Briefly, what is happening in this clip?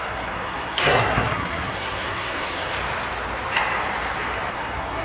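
Ice hockey play on a rink: a steady hiss of skate blades on the ice.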